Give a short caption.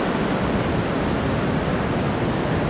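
Fast, muddy mountain river rushing over rocks: a steady, dense noise of turbulent water.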